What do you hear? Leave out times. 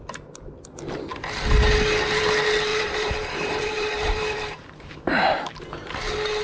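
Spinning reel being cranked, its gears whirring with a steady whine as line is wound in while a hooked carp is played.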